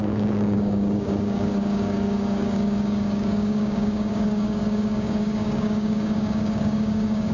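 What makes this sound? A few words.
drone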